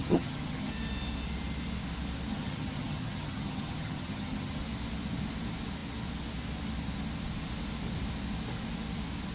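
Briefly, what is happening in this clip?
Steady low background hum and hiss of room noise.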